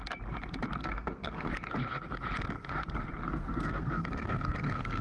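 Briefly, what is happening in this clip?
Mountain bike ridden fast down rocky singletrack: tyres rattling and crunching over loose stones, the bike clattering over the bumps, and wind on the microphone.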